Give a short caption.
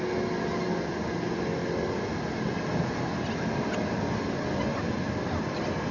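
Honey bee swarm buzzing steadily close by, a dense drone of many overlapping wavering tones, as the shaken swarm walks into the hive box.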